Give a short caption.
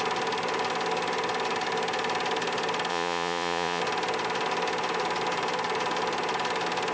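Film projector running: a steady mechanical whir with a constant hum, unchanging throughout.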